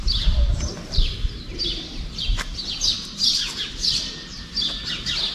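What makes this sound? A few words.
bird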